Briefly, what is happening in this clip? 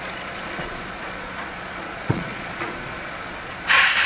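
Scraping, hissing workshop noise from work on a welded aluminium boat deck frame.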